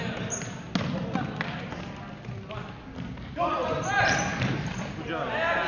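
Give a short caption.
Futsal ball being kicked and bouncing on a hardwood gym floor, a string of irregular knocks echoing in the large hall, amid players' and spectators' indistinct voices.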